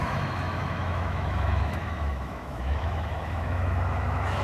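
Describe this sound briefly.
Caterpillar diesel engine of a 1987 Ford 8000 water truck running as the truck drives.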